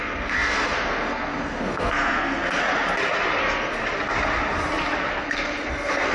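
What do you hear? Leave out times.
Ice skate blades scraping and carving on rink ice, with several sharp clacks of hockey sticks and pucks on the ice, echoing in the arena.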